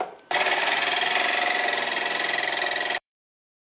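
Corded jigsaw cutting through a thin sheet-metal panel: a few light clicks, then about half a second in the saw starts with a steady, loud rasp as the blade goes through the metal. The sound cuts off suddenly nearly a second before the end.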